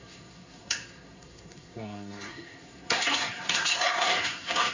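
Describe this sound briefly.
Steel square tubing and small metal parts clinking and knocking on a concrete floor as they are handled.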